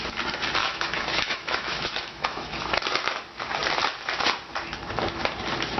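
Brown kraft paper wrapping being torn and crumpled off a parcel by hand: a dense, crackling rustle with many small rips.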